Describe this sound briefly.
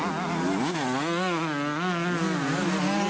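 Several 125cc two-stroke motocross bikes racing round the track, their engines revving up and down again and again as they pass and overlap.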